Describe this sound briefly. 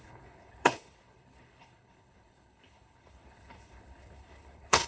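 Sharp clicks and knocks at irregular intervals, about a dozen in all, as the frame of a Lippert screwless RV window is pried and pulled loose by hand, its plastic removal clips and tabs popping free.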